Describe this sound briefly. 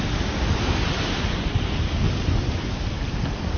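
Gulf surf washing onto the beach, with wind buffeting the microphone as a low rumble.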